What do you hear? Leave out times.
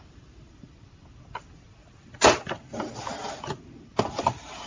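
A cardboard toy box handled by hand.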